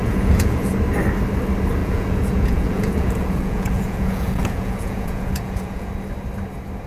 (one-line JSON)
{"title": "track landing (romanlux)", "description": "atterraggio a Milano 1/2/10 h10,50 volo da Palermo (edirolr-09hr)", "latitude": "45.44", "longitude": "9.28", "altitude": "99", "timezone": "Europe/Berlin"}